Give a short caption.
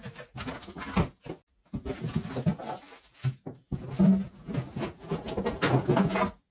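Vacuum cleaner accessories being unpacked by hand: plastic bags rustling, and a plastic nozzle, metal telescopic tube and ribbed hose bumping and scraping on the table and cardboard box in irregular bursts.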